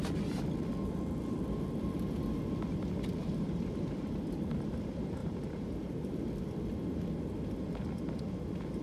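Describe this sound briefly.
Airliner jet engines heard from inside the cabin, spooling up to takeoff thrust.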